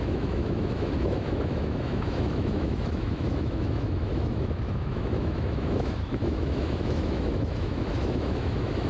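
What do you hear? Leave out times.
Steady wind rushing over the microphone of a moving car, with low road and tyre rumble underneath.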